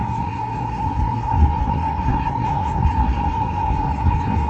Sound effects > Other mechanisms, engines, machines
Alarm for bridge opening
Alarm sounding as lock in floating harbour opens.
siren, bridge, field-recording, Alarm